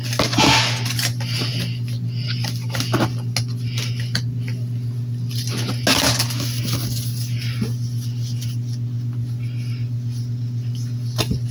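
Fabric rustling and small handling noises as baby clothes are picked up and folded by hand, with a louder rustle about six seconds in.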